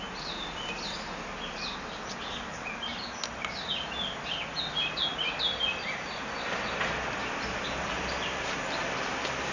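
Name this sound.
bird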